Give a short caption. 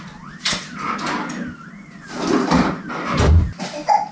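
Scattered knocks and clicks of household objects being handled, with a few dull thumps.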